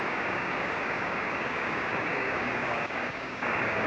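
Steady hiss of shortwave band noise from an amateur radio transceiver's SSB receiver on the 40-metre band, heard while no station is transmitting. It dips slightly about three seconds in.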